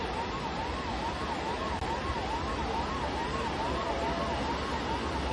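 A siren wailing quickly up and down in pitch, about two swings a second, over a steady rushing noise. It starts abruptly just after the opening silence.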